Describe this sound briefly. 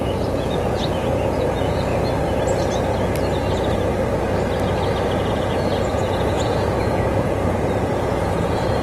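Steady, distant drone of a passing river tanker vessel's engine carrying across calm water, with birds calling faintly.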